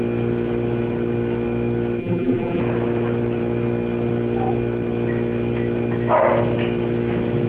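Steady low electrical hum, with one short noise about six seconds in.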